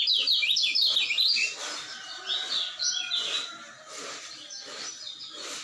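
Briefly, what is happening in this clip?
Caged male kecial kuning (Lombok white-eye) singing.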